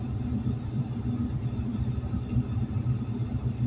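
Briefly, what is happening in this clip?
Mobile crane's diesel engine running steadily, a low even hum, while it holds a suspended load.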